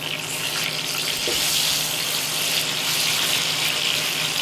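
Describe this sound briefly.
Whole peppers frying in hot oil in a pan: a steady sizzle with scattered pops and crackles as water left on the peppers spits in the oil.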